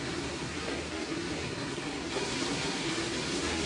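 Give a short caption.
Cockpit noise of a T-28C Trojan in flight: its Wright R-1820 nine-cylinder radial engine running steadily with a constant drone, heard from inside the canopy.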